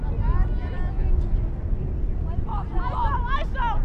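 Voices shouting across an open lacrosse field, faint at first and louder about three seconds in, over a steady low rumble.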